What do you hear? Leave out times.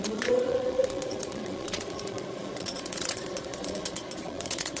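Scattered light clicks and taps of a whisk and bowl against each other and against the glass baking dish as cake batter is emptied out.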